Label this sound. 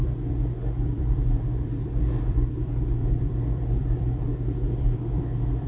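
motor hum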